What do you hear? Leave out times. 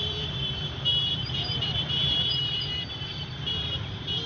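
Dense slow-moving procession of motorcycles and cars: engines running under a constant shrill, high-pitched tooting din, with voices shouting in the crowd.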